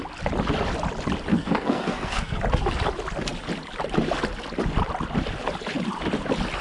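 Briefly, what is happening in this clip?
Kayak paddle strokes on alternate sides: repeated splashing of the blades and water washing along the plastic hull, with some wind on the microphone.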